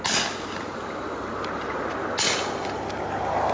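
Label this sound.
roman candle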